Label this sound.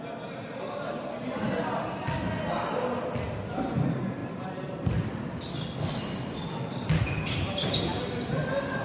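basketball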